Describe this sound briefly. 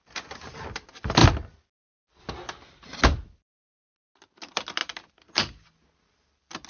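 Aluminum attaché case being opened and closed: metal latches snapping, the lid and hinges clacking, and small rattles of the hardware. The sound comes as a series of sharp clicks and knocks in short clusters with pauses between.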